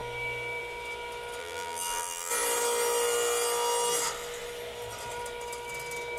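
DeWalt 790 radial arm saw running with a steady motor whine. About one and a half seconds in, the blade crosscuts a small piece of plywood for about two seconds, a loud rasping hiss over the whine. Then the saw spins free again.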